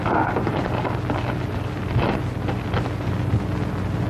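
Steady low hum and hiss of an old film soundtrack, with scattered faint clicks and brief rustles.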